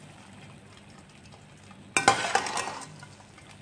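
Zucchini slices sizzling faintly in olive oil. About two seconds in, a metal slotted skimmer scrapes and clinks against the enamelled pan for about a second as the fried slices are lifted out.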